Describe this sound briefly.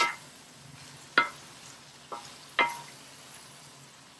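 Wooden spatula stirring ground beef and green beans in a stainless steel wok.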